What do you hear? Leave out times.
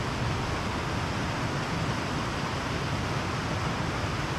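A small waterfall pouring into a rocky pool: a steady rush of falling water that holds the same level throughout.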